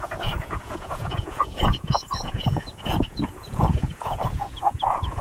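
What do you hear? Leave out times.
Dog panting quickly and faintly, with the soft thuds and rustle of footsteps on grass.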